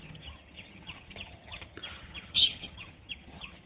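Small birds chirping in a quick, steady series of short high calls, with one brief, loud rush of noise about two and a half seconds in.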